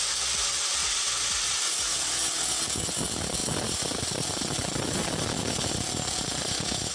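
Small cutting machine starting up with a high whine, then grinding into a stone with its wood-cutting blade from about two and a half seconds in, a rough, scratchy cutting sound that eases off near the end.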